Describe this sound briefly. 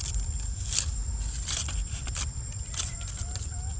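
Crinkling and crackling of plastic as a long-tailed macaque handles a green plastic wrapper, in sharp irregular clicks, over a steady high insect drone.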